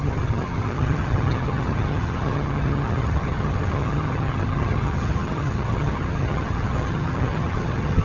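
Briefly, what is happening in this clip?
Electric hand mixer running steadily, its beaters whisking egg whites and sugar in a plastic bowl, with a few low thumps.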